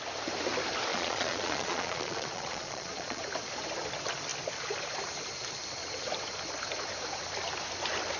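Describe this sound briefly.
Steady rushing and splashing of water.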